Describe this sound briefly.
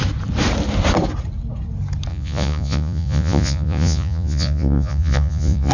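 Irregular metallic clicks, knocks and scrapes of hand work on car parts.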